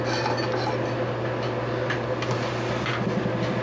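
A few faint, scattered clicks and light clinks of a small LED circuit board and its wires being handled in the fingers, over a steady low hum.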